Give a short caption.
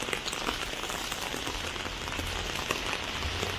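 Heavy rain on a wet city street, a steady hiss of rain on the pavement with scattered drips.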